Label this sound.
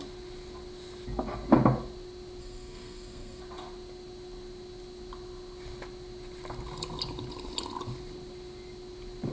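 room tone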